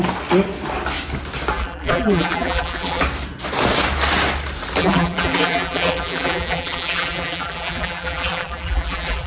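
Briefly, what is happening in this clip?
Plastic food packaging being handled and put away in a kitchen: scattered knocks, clicks and crinkling.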